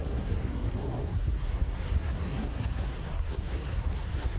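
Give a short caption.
Wind buffeting the microphone in a steady low rumble, over choppy lake water washing in the shallows.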